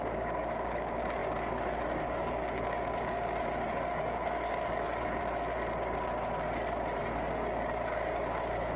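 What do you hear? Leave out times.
Small riding garden tractor's engine running steadily at an even speed as the tractor drives along, heard up close from on board.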